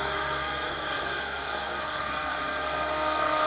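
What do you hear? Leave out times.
Electric radio-controlled helicopter (a Mini Titan under a scale Agusta 109 body) hovering and flying: a steady high-pitched whine of motor and spinning rotors, with several even tones.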